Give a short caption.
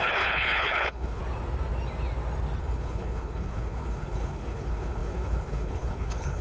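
Norfolk Southern diesel locomotive running with a steady low rumble as it pulls a double-stack container train slowly through the yard.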